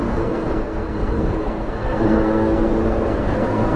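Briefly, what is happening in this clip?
Small 110cc commuter motorcycle engine heard from the rider's seat.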